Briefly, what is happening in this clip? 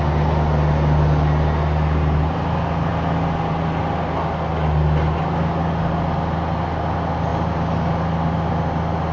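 Cat 304 mini excavator's diesel engine running steadily under working load.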